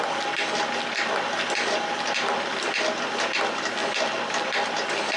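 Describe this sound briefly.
Metal shaper running, its ram stroking back and forth in a regular rhythm with a click on each stroke over a steady whine, as it takes a fine facing cut across a hard cast steam engine cylinder's port face.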